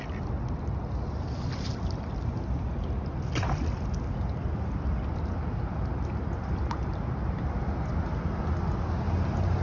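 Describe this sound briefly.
Steady low rush of moving floodwater, with a few short sharp clicks.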